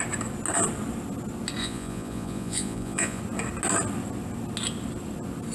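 Metal blade clicking and scraping against a tin can and a small metal cup while scooping jellied Sterno fuel: a handful of short, light clicks, the strongest about three and a half seconds in.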